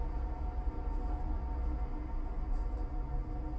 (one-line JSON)
{"title": "parking garage shopping cart rack", "description": "hollow tubular rack for storing shopping carts on the top storey of an empty parking garage, rathauspassage", "latitude": "52.52", "longitude": "13.41", "altitude": "47", "timezone": "Europe/Berlin"}